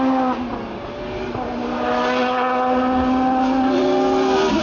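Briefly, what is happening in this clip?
Racing car engines revving hard under acceleration, the pitch climbing and dropping with each gear change, one car after another with abrupt cuts between them.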